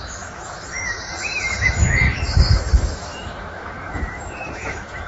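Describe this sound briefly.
Small songbirds chirping and singing on and off.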